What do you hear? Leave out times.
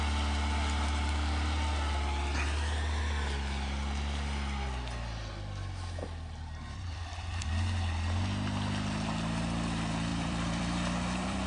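Engine of a Kipach 6x6 all-terrain vehicle running as it drives through shallow lake water.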